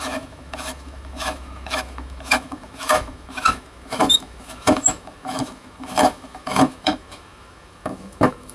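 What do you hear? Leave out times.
Flat-blade screwdriver turning a screw out of a black plastic knob, the blade scraping and grating in the slot, with a string of irregular sharp clicks.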